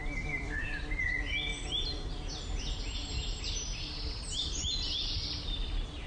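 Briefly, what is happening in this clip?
A songbird singing several bursts of quick, stepped high notes, over a faint steady low hum.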